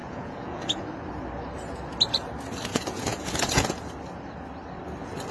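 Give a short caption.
European goldfinch flapping and knocking against the wire bars of its wooden cage.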